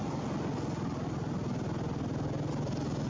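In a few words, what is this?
vehicle engine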